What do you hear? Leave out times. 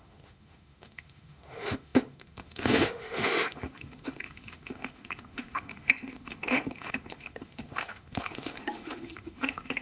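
Close-miked mukbang eating sounds.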